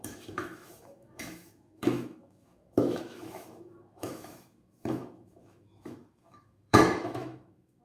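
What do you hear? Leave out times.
Steel spoon scraping and knocking against a stainless steel bowl in irregular strokes while mixing flour into jaggery syrup to make dough.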